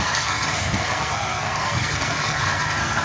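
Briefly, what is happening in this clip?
Gas welding torch flame hissing steadily while welding a filler rod onto rusted chassis steel, with a few sharp clicks.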